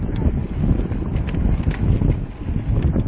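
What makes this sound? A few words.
mountain bike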